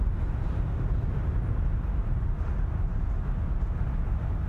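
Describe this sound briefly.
Steady low rumble of outdoor ambience with no distinct events.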